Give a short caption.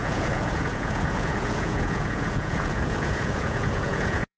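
The 1998 GMC Sierra 3500HD's 6.5-litre V8 diesel idling steadily.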